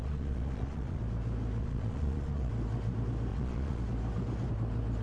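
Small open motor launch running at speed: a steady engine drone with water rushing along the hull.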